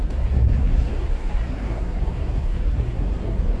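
Cotton fabric rustling as a printed suit piece is unfolded and held up, over a steady low rumble and faint indistinct voices in the background.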